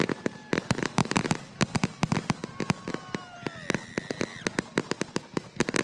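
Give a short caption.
Aerial firework shells bursting in quick succession, a dense, unbroken run of bangs and crackles.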